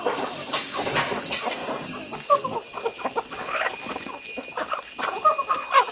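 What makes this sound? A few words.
chicken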